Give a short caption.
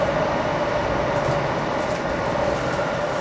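Traction motors of an E233-7000 series electric train's motor car whining, heard inside the passenger cabin over the rumble of wheels on rail. The whine glides slowly and steadily downward in pitch as the train slows for its station stop.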